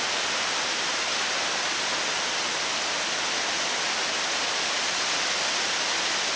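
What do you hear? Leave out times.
Heavy rain pouring down steadily in a dense, loud hiss.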